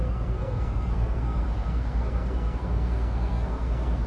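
Steady low rumble of idling outboard boat engines, with a faint steady high whine.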